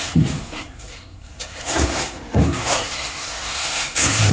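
Large PPS16F expanded-polystyrene insulation boards being handled and shifted by hand: dry scrapes of foam rubbing on foam, with a few dull knocks and a louder thud near the end.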